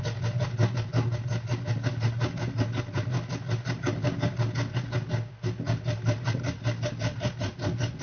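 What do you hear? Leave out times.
Carrot being grated on the coarse side of a stainless steel box grater held upright on a plate.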